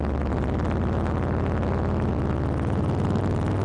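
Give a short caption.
Motorcycle engine running steadily while riding at road speed, with wind rushing past; the engine note shifts a little a few times as the speed changes.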